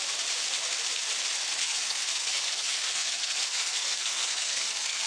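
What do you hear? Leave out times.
Artificial waterfall: a narrow stream of water falling from a height and splashing steadily into a shallow pool, an even, unbroken hiss.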